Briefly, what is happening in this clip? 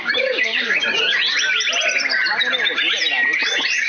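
White-rumped shama (murai batu), a ten-month-old male, singing a fast, varied stream of whistles, trills and chirps without a break, with other birdsong overlapping it.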